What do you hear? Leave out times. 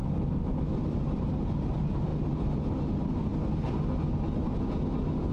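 Roma–Giardinetti narrow-gauge train running along the track: a steady low rumble that holds without change.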